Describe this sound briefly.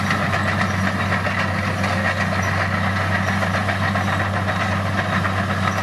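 Komatsu bulldozer's diesel engine running with a steady, unchanging low hum.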